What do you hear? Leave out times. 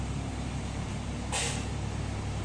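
Steady low drone of road traffic.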